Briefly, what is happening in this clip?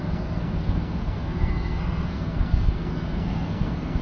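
Trains running through a railway station.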